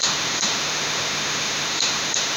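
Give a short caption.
Computer mouse clicking about a dozen times, singly and in quick pairs, over near silence.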